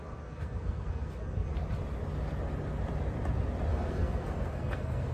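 A motor vehicle's engine running with a steady low rumble that grows slightly louder, and a couple of sharp clicks near the end.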